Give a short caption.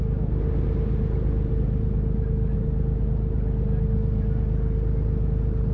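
Engine of a 10-metre tour boat running steadily, heard on board: a constant low hum with a steady mid-pitched drone over it.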